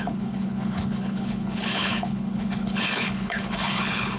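A hand woodcarving blade shaving off excess wood: short scraping cuts about two seconds in and again from about three to four seconds in, with a few light clicks of the tool on the wood.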